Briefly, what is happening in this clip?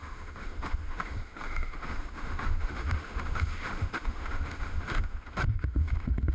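A plastic sled sliding downhill over packed snow, a rough rumbling scrape with wind on the microphone that grows louder as it picks up speed.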